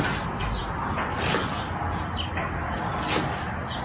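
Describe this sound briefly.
Kitchen knife cutting through a red onion.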